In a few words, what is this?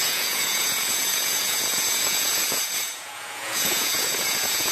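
demolition hammer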